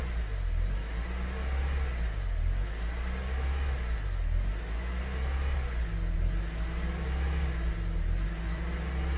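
Second-generation Honda CR-V's engine idling, heard from inside the cabin, with its speed drifting gently up and down: idle hunting.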